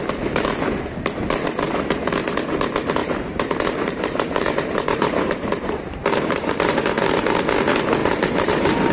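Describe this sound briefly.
Aerial fireworks bursting overhead in a continuous rapid crackle of pops, easing briefly a few times. Under them is the noise of jammed street traffic with motorcycles.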